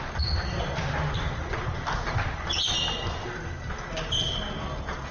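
Table tennis rally: the celluloid ball clicking off paddles and the table, with a few short shoe squeaks on the hall floor and the hum of other tables playing in a large hall. The sharpest knock comes near the middle.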